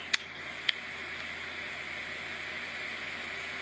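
Steady low hiss of room noise, with two short sharp clicks in the first second.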